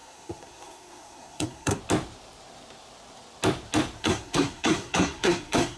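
Claw hammer driving finishing nails into a wooden trim strip on a plywood drawer frame: three light taps to set a nail, a pause, then a steady run of about ten blows, roughly four a second.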